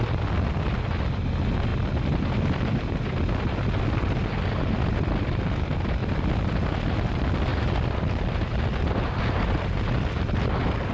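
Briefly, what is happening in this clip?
Motorcycle under way: steady wind rush on the microphone mixed with the engine's low drone, with no let-up.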